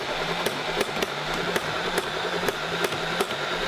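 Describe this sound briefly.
Nerf Rival Nemesis MXVII-10K blaster firing full-auto: a rapid, evenly spaced string of shots over the steady whir of its motors.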